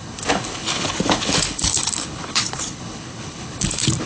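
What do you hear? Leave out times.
Kitten moving about inside a maze of taped cardboard boxes.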